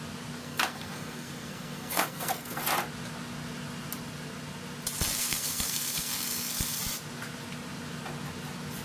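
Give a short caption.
MIG welder welding a steel flange piece onto an exhaust manifold.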